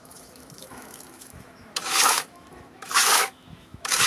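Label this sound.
trowel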